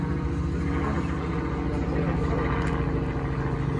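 Robinson R44 helicopter flying overhead: the steady drone of its piston engine with the rapid beat of its two-blade main rotor.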